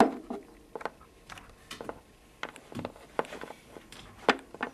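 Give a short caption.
African grey parrot working at something right by the microphone with its beak: an irregular run of sharp clicks and taps, with two stretches of denser scratching and crunching.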